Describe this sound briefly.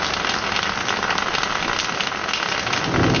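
Heavy rain pouring steadily onto garden foliage and wet paving.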